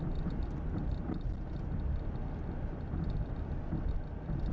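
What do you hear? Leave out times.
Steady road and engine noise of a moving car, heard from inside the cabin.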